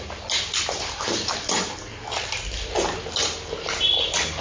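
Close-up eating sounds of people chewing rice and boiled-egg curry eaten by hand: irregular wet mouth smacks and clicks, roughly two a second.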